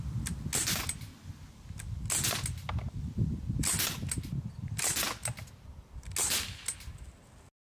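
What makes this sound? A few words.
air rifle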